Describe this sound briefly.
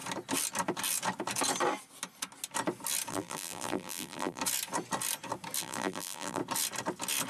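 Rapid clicking of 10 mm wrenches working a bolt and Nylock nut tight on a throttle pedal.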